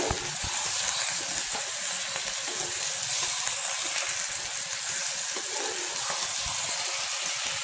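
Raw chicken pieces and onions frying in hot oil in a pan, turned over with a steel spatula: a steady sizzling hiss that drops out for a moment near the end.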